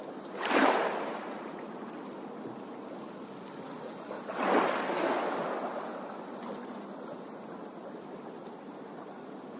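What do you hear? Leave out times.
Small waves splashing onto a shore of rounded stones: about six separate washes, each a brief swell of splashing.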